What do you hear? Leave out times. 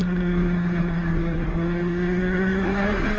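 2006 Suzuki GSX-R 600's inline-four engine heard onboard at race pace in the wet. Its pitch drops and climbs several times through a sequence of corners.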